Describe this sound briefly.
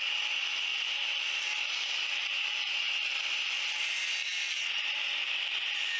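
Electric angle grinder working steel flat bar.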